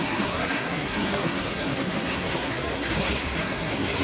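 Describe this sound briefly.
Freight train of tank cars, covered hoppers and a gondola rolling past close by: a steady rumble of steel wheels on rail with repeated clacking as the wheels pass over the rail joints.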